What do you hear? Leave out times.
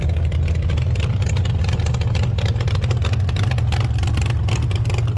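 Hot rod's exposed engine running loud with a rapid, choppy exhaust note and a deep steady rumble as the car drives slowly by.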